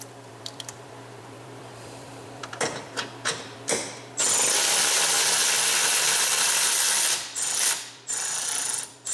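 Cordless power tool driving a 10 mm socket on an extension to remove a grille bracket bolt: a few sharp clicks as the socket is fitted, then the tool runs steadily for about three seconds, followed by three shorter runs near the end.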